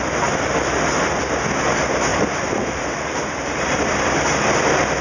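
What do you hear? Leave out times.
Steady rushing of churning white water in a motorboat's wake, with the boat running at speed, and a few brief louder splashes or buffets.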